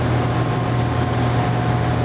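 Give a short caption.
Steady low mechanical hum throughout.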